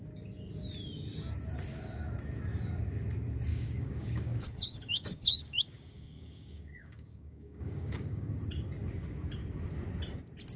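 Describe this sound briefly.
Cinereous tit (gelatik wingko) singing.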